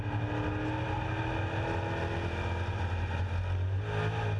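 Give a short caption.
Street stock race car engine running hard at racing speed, heard from inside the cockpit, its pitch rising and falling as the car accelerates and lifts.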